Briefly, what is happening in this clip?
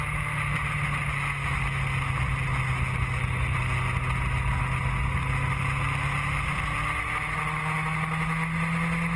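2008 Yamaha R1's inline-four engine running at cruising speed under a constant rush of wind noise. Its pitch holds mostly steady.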